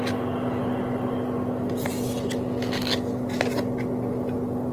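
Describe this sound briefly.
Trading cards handled by hand: a few light clicks and brief papery rustles of card against card as they are slid through a stack, over a steady low hum.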